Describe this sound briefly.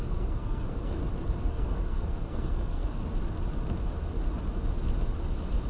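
Car driving on a rain-wet road, heard from inside the cabin: a steady, even rumble of engine and tyres, strongest in the low end.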